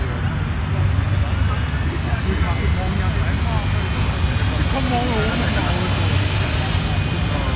Tempelhofer Feld, Berlin, Deutschland - model planes practicing
enthusiasts with different kinds of model planes practicing at the Tempelhof air field.
(SD702, Audio Technica BP4025)